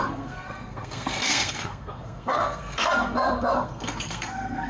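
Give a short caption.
Ceramic bowls and plates clattering and clinking against each other in a plastic basin of water as they are handled and washed by hand, in irregular bursts.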